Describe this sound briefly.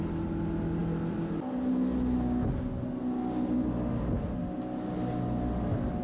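V4 outboard motor running at speed under load, pushing the boat along with a steady drone.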